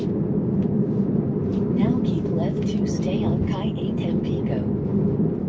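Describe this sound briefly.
Steady road and tyre noise heard inside an electric Tesla's cabin while driving at about 35 mph, with low voices over it at times.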